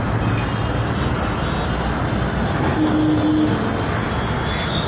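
Outdoor neighbourhood ambience: a steady rumble of distant traffic and wind, with a short low tone lasting under a second about two and a half seconds in and thin high whistling tones near the end.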